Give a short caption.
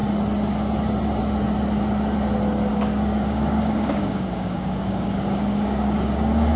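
Autocar ACX front-loader garbage truck running.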